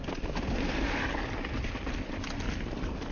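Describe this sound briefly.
Mountain bike riding over a dirt and rock trail: steady tyre noise with frequent small rattles and knocks from the bike, under heavy wind buffeting on the camera microphone.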